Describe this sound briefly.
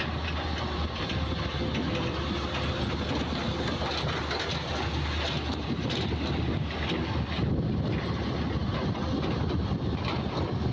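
Hitachi hydraulic excavator's diesel engine running steadily under load while it works, with a steady low hum and a few knocks and rattles from the bucket and soil.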